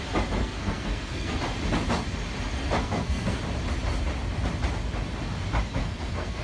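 Sagano Scenic Railway sightseeing train running through a tunnel, heard from inside the carriage: a loud, steady rumble of wheels on rail with irregular clacks.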